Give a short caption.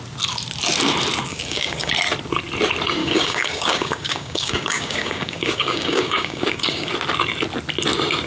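Close-miked eating sounds: two people biting and chewing fried chicken fingers and toast, with dense, continuous crunching.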